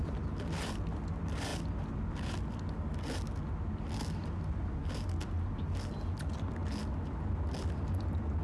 Transformacion-Excitado
distorted sound from the original, excited
distorted, noise, experimental